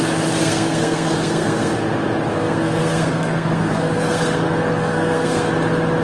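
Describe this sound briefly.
A hose sprays and splashes water onto a soaked, foamy carpet over a steady motor hum.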